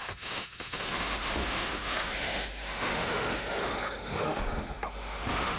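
Bubble wrap being pulled off and crumpled: a loud, continuous crinkling and crackling of plastic film, with a sharp crack near the end.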